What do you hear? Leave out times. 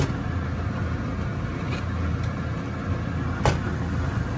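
Raw plant-based sausages set one at a time into a nonstick frying pan, each landing with a short tap.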